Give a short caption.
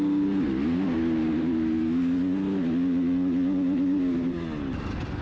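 Dirt bike engine heard up close from the bike, revving up and backing off over and over, its pitch climbing and dropping as the rider accelerates and shuts off around the motocross track.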